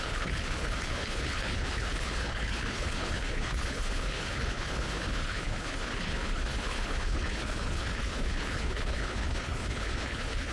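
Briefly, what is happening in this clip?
Heavy typhoon rain falling steadily, a dense even hiss over a low rumble.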